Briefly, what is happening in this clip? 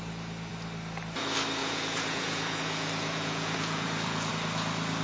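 Nissan 300ZX Twin Turbo's 3.0-litre twin-turbo V6 idling steadily.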